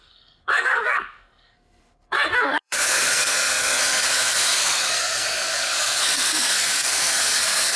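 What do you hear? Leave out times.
A small Pomeranian barking and growling in short, loud bursts.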